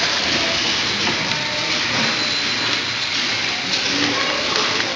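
1894 Hathorn Davey steam pumping engine running, with a steady hiss and the mechanical clatter of its rods and valve gear.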